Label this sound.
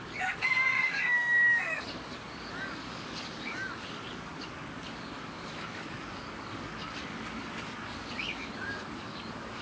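rooster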